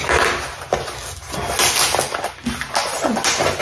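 Brown kraft-paper mailer being torn open by hand along its tear strip. The paper rustles and crinkles, with several sharp crackles.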